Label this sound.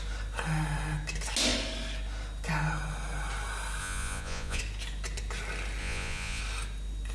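laughter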